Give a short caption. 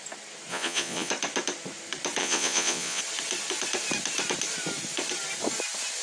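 Wood chisel breaking out the thin slivers of pine left between saw kerfs.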